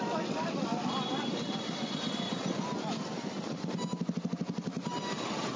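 Several motorcycles running along a dirt track, heard from one of the bikes, with people's voices over the engines. A rapid pulsing runs for about a second, about four seconds in.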